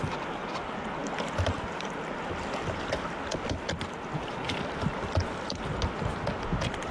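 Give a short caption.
Shallow river water running and lapping over pebbles around a whitewater kayak, with scattered sharp clicks and knocks throughout.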